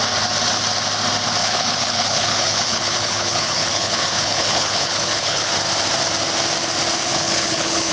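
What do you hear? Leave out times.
John Deere tractor's diesel engine running steadily under load while pulling a reversible mouldboard plough through the soil. It passes close by.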